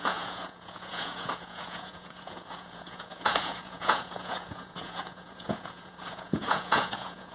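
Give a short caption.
Hands mixing and kneading soft, sticky bread dough in a bowl: irregular soft squishes and taps as the dough is pressed and folded.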